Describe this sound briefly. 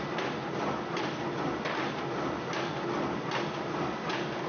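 WS-9905 food container forming machine running.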